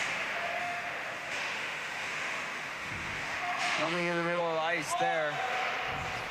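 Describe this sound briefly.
Ice hockey play in an echoing indoor rink.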